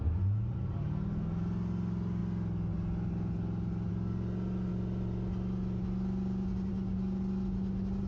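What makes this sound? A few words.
car engine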